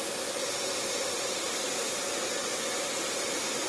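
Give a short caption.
Heat gun blowing a steady stream of hot air onto a phone's back panel to soften its adhesive before prying: a continuous rushing hiss.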